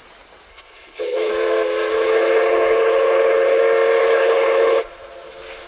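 Steam locomotive whistle from a double-headed steam train: one long blast of about four seconds, starting about a second in and cutting off sharply. It is followed by the quieter running of the passing train.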